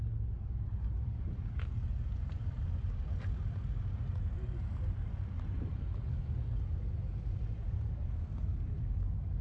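Steady wind rumble buffeting the camera microphone, with a few faint clicks and distant voices.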